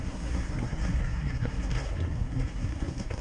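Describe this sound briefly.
Mountain bike descending a dirt trail at speed: wind rushing over the microphone and tyres rumbling over rough ground, with frequent small knocks and rattles.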